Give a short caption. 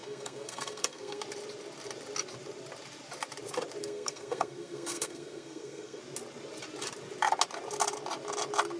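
Wires and plastic cable ties being handled: scattered clicks, rattles and short runs of rapid clicking, over a steady hum.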